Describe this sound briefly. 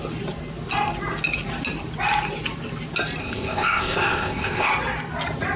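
Eating at the table: a spoon and fork clinking and scraping on a plate.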